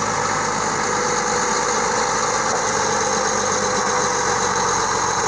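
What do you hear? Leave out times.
Mack 12.0-litre inline-six diesel engine of a semi truck idling steadily.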